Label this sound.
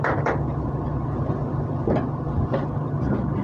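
applause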